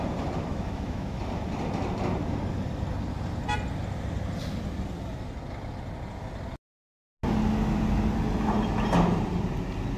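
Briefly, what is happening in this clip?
Heavy diesel engines of the container trucks and the truck-mounted crane running steadily during container lifting.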